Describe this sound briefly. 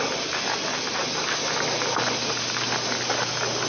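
Footsteps walking along a sandy, leaf-littered trail.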